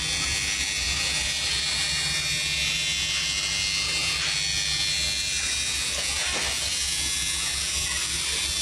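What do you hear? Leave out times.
A steady low electrical buzz, with a few faint, irregular clicks.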